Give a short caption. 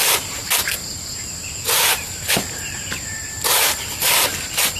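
A steady high-pitched insect chorus.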